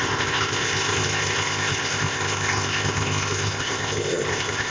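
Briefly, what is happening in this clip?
Stock car engines idling, a steady rumble under a high hiss.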